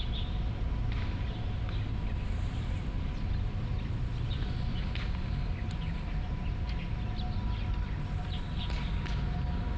空軍廿二村, Hsinchu City - sound of the ambulance
Under the tree, Birds sound, The sound of the ambulance, Playing baseball, Here was the home area of soldiers from China, Binaural recordings, Sony PCM D100+ Soundman OKM II